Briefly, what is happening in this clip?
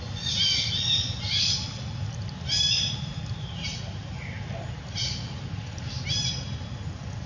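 A bird calling repeatedly in the forest.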